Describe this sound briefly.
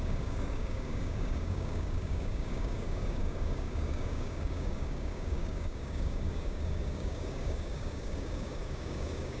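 Suzuki GSX-8S parallel-twin engine running steadily while the motorcycle is ridden along the road, engine still being run in. Heavy wind rush on the microphone covers much of it.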